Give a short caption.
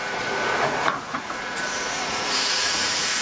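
Matsuura RA-1F vertical machining center's automatic pallet changer cycling.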